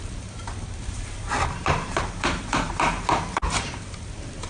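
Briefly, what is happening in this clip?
Knife sawing through baked sponge cake in a metal baking tin.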